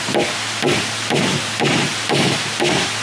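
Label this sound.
hammer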